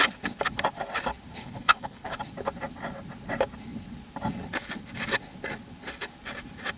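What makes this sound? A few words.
animal scratching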